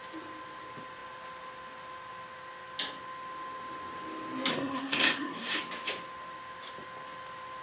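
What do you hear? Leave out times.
Hitachi CB75F bandsaw's new electric motor, run through a variable frequency drive, running with a steady whine.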